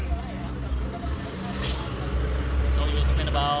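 A vehicle engine idling, a steady low rumble, with a person starting to talk near the end.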